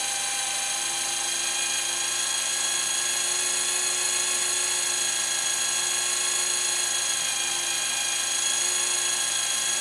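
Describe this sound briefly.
Electric hand drill running at a steady speed as a Würth black-and-gold twist bit cuts through the side of a grade 8 steel bolt under light pressure, with a steady whine.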